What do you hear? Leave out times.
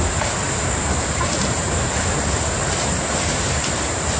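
Chickens clucking softly now and then over a steady high insect drone, with scattered light clicks and rustles.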